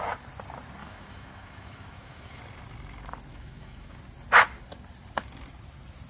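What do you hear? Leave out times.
Crickets trilling steadily on one high note.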